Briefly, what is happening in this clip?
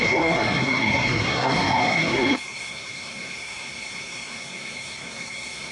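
F-16 fighter jet engines running at idle as the jets taxi: a steady high-pitched whine over a rush of exhaust.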